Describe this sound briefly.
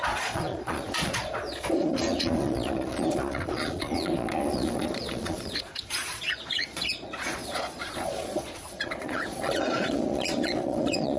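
Budgerigars chattering and warbling: a continuous stream of quick chirps, clicks and squeaky notes, with brief lulls.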